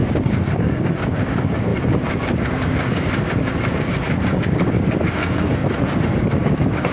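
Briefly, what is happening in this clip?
Passenger train running along the track: steady noise of the coaches' wheels on the rails, heard from an open door close to the wheels.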